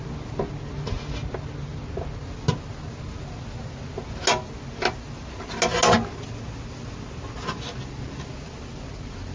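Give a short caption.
A thin 0.7 mm aluminium baking pan handled in the hands, giving scattered light clicks and knocks.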